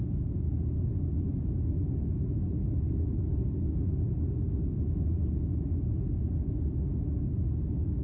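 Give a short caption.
Steady low rumble inside the cabin of a Boeing 757-300 airliner: engine and airflow noise heard from an economy window seat, with no sudden thump or surge.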